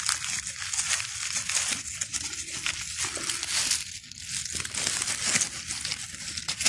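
Dry fallen leaves rustling and crackling as they are disturbed by hand, a steady run of small crackles. Near the end it drops out briefly, then there is a single thump.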